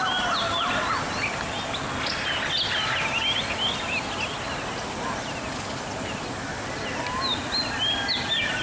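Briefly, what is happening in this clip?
Several small wild birds calling in trees, faint: quick high chirps and trills throughout.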